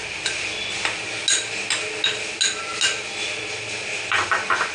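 Steel spoon clinking against glass bowls while scooping flour: sharp single clinks every half second or so, then a quick run of taps about four seconds in.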